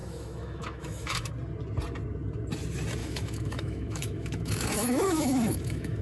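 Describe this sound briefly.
Steady low hum of a cheap Chinese 2 kW diesel air heater running, with a few soft clicks.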